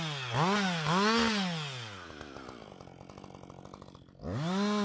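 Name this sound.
chainsaw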